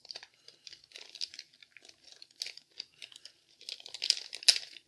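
Crinkly knife packaging being handled and opened: irregular crinkling, rustling and small clicks, busiest and loudest near the end.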